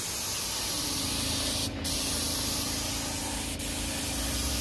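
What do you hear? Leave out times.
Compressed-air paint spray gun with a gravity-feed cup hissing steadily as it sprays paint, stopping briefly several times between passes.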